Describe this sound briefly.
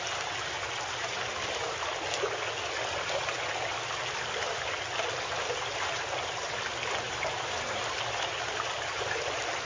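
Steady, unbroken sound of flowing stream water, the cover track of a subliminal audio program.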